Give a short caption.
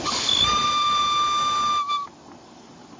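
Miniature live-steam locomotive running along its track, a steady noisy rush heard from a microphone on the engine itself.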